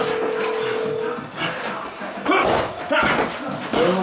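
Boxing sparring-session sounds: a steady tone for about the first second, then two loud, sharp sounds about two and a half and three seconds in, over background voices.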